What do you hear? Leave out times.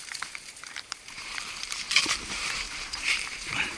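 Crunching and scuffing of snow with light clinks of climbing gear, as a roped climber in crampons kicks steps up a steep snow slope; many short crisp crackles.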